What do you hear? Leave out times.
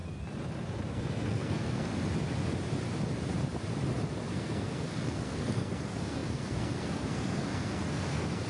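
Wind buffeting the microphone of a car driving fast across a grass field.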